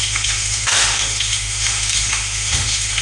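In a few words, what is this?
frying food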